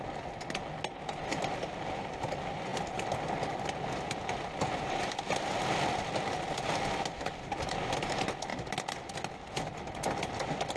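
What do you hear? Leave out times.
Rain and hail pelting an RV's roof and walls in a storm: a dense, steady clatter of countless small hits with sharp cracks among them.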